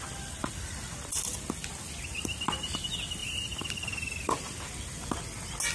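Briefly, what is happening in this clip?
Tennis balls struck by rackets and bouncing on a clay court.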